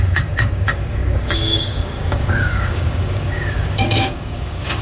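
Steel spatula tapping and scraping on a hot dosa griddle as a masala topping is spread, with five quick sharp taps in the first second and a louder clatter about four seconds in, over a steady low hum.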